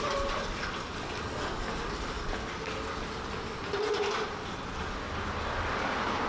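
Sack truck carrying a metal beer keg wheeled over concrete and paving: its small wheels rumble and rattle steadily, with a louder clank about four seconds in.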